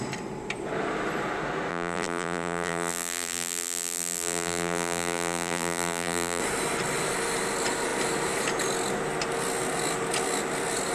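16K20 screw-cutting lathe running with a steady mechanical hum, and sharp clicks from its apron levers being worked by hand. About two and a half seconds in there is a louder hiss lasting just over a second.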